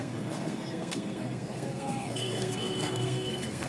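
Busy street noise: motor vehicle engines running steadily, with faint voices in the background, a sharp click about a second in, and a thin steady tone lasting about a second and a half past the middle.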